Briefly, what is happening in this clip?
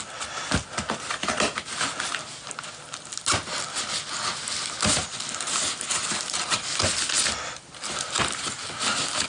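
Scissors cutting into a taped cardboard box, with packing tape and cardboard tearing and crinkling as the box is pulled open.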